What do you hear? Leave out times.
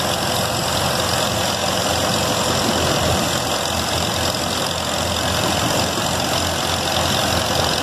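Farmall 400 tractor's four-cylinder engine idling steadily.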